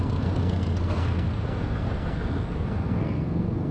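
Vespa S125 scooter's single-cylinder four-stroke engine running at a steady cruise while riding, with wind and road noise over it.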